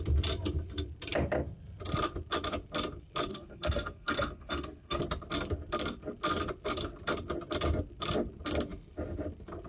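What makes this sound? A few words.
ratchet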